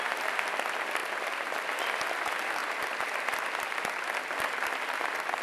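Large audience applauding, a dense clatter of many hands clapping that eases slightly toward the end.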